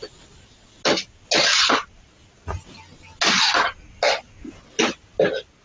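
Wooden spoon scraping and stirring a thick coconut and egg-white paste in a frying pan, heard as about seven short, irregular, faint strokes. The paste is being stirred constantly as it cooks, so the egg whites set gradually instead of forming an omelette.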